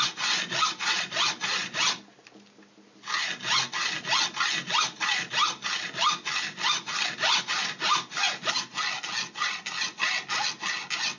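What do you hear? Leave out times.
Hand hacksaw cutting through the aluminium rail of a DRO glass scale clamped in a vice.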